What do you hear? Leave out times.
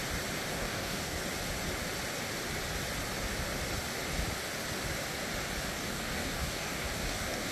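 Mountain stream rushing steadily over rocks and a small cascade into a pool.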